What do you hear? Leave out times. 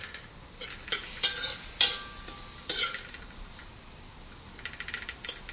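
A metal spoon scraping and clinking against a metal wok as shrimp and vegetables are stir-fried, with a low sizzle underneath. The clinks come irregularly, a few ringing briefly.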